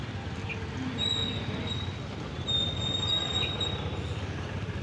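Freight train of flat wagons loaded with concrete sleepers rolling slowly past, a steady rumble of wheels on rail. A high-pitched squeal rises over it briefly about a second in and again for about a second in the middle.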